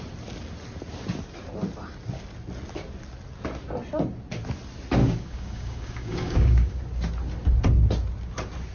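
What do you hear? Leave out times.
A door being opened and several dull thumps, with faint voices in the background.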